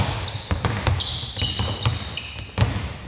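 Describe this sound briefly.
Basketballs bouncing on a hardwood court with repeated thuds, and basketball shoes giving short high squeaks on the floor several times, in a large sports hall.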